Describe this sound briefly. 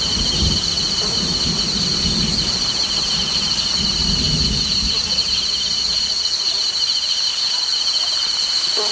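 Tropical rainforest ambience: insects keep up a steady high-pitched buzz over a hiss of rain.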